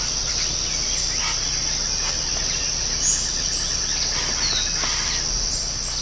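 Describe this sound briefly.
Steady high-pitched drone of a tropical forest insect chorus.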